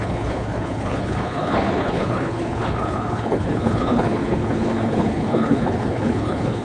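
Tracked demolition excavator with a sorting grapple running, diesel engine and hydraulics working steadily, with a couple of knocks about one and a half and two and a half seconds in and short high-pitched tones coming and going.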